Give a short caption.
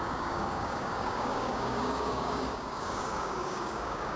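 Steady rushing roar of an Airbus A380-861's four Engine Alliance GP7200 turbofans heard from the ground at cruise altitude.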